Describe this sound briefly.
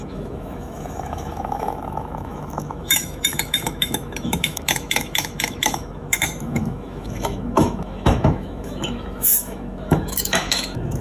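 Drink-making handling sounds: sharp clicks and knocks of plastic cups and utensils on the counter, and scissors snipping open a juice carton.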